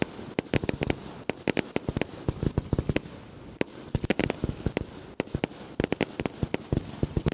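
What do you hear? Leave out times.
Fireworks fired at close range in a continuous barrage.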